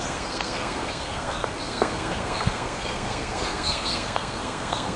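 Small birds chirping in short, repeated calls over a steady outdoor background hiss, with a few light footsteps on stone steps.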